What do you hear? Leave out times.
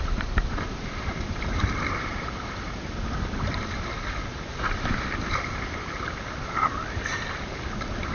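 Water splashing and gurgling against the hull of a moving kayak in choppy sea.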